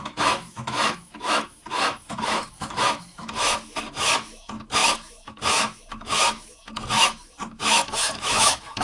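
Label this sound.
file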